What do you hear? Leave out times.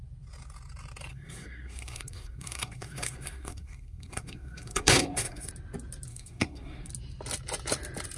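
Scissors trimming a sliver off the edge of a piece of cardstock.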